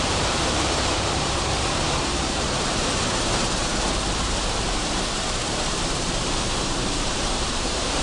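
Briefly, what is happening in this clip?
Sunflower seed cleaning and dehulling machinery running: a loud, steady rushing noise.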